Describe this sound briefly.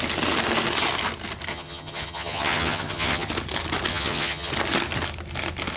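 Foil-lined Lay's potato chip bag crinkling as it is handled and pulled open.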